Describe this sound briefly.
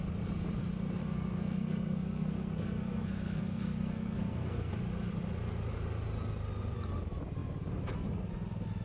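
Side-by-side UTV engine running steadily while driving along a dirt trail, a continuous drone that rises and falls a little in pitch.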